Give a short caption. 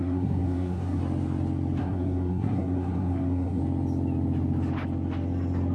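Crab fishing boat's engine running with a steady low drone.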